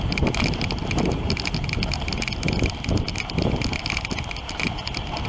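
Dog sled running over a packed snow trail: runners hissing and scraping on the snow, the sled rattling with many small irregular clicks, and wind on the microphone.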